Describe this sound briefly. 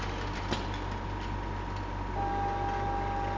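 Automated pallet conveyor of a CIM training production line running with a steady mechanical hum and whine.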